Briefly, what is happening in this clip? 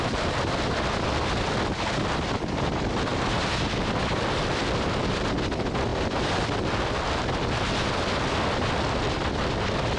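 Steady wind rush on the microphone of a motorcycle riding at road speed, with the bike's running engine and road noise underneath.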